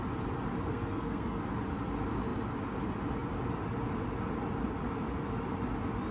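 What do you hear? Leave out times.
Steady cabin noise inside an Airbus A220-300, its Pratt & Whitney geared turbofans running: a constant rush of airflow with a low engine drone and hum, unchanging throughout.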